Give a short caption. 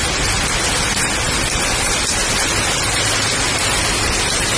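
Rain falling on a concrete rooftop, into puddles and onto potted plants: a steady hiss of rainfall with scattered sharp drop ticks.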